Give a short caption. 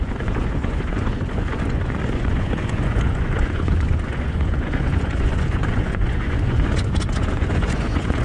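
Mountain bike tyres rolling and crackling over a loose, stony track, with the bike's rattle and a few sharp clicks. A steady rumble of wind on the camera microphone runs under it.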